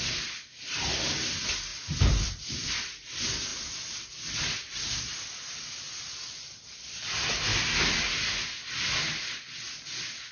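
Paint roller on an extension pole, freshly loaded with paint, rolling up and down a wall: a repeated rubbing hiss with each stroke. There is a dull knock about two seconds in.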